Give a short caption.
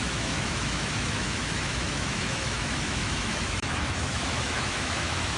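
Steady rushing roar of a large waterfall.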